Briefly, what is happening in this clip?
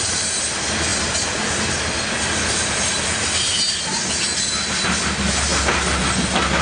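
Loaded covered hopper cars of a heavy potash freight train rolling past at close range: a steady, loud rumble and rattle of wheels and cars on the rails, with now and then a faint high-pitched wheel squeal.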